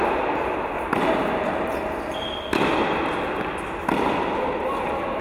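Tennis rally on an indoor court: rackets striking the ball about every second and a half, three hits in all, each ringing on in the hall's echo.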